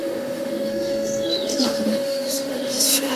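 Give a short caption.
Outdoor ambience of birds chirping in short high calls over a steady hum.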